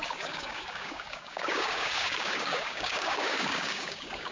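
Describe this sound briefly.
Water sloshing and splashing against a small fishing boat on the sea, with wind buffeting the microphone.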